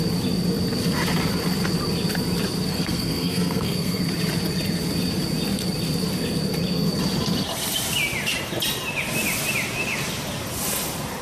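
Steady high-pitched insect drone over a low hum, both stopping abruptly about two-thirds of the way through. After that comes a run of short falling chirps and a single sharp click.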